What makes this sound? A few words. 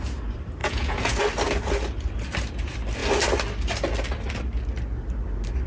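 packaging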